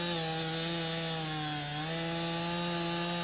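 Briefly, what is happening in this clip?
Chainsaw cutting at high revs. Its pitch sags several times as it bogs down in the cut and rises again as it frees.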